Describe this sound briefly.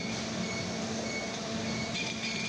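Bottling-line conveyor and plant machinery running steadily and loudly, with a steady high-pitched whine over the mechanical noise.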